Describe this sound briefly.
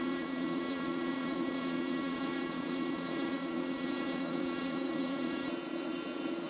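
TIG welding arc on stainless steel sheet: a steady, unbroken buzzing hum with a hiss over it.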